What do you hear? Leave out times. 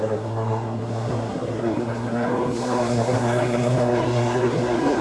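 Vintage double-deck electric tram passing close by.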